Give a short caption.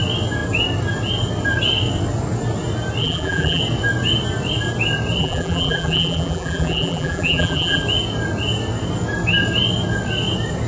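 Night chorus of many coquí frogs, their short two-note calls repeating and overlapping without pause. A steady low hum runs underneath.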